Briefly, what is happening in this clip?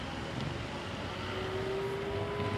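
Cars driving over the level crossing.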